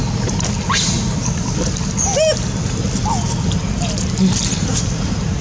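A single short, high squeak from a baby long-tailed macaque about two seconds in, over a faint low background hum, with a few fainter chirps and a light tap around it.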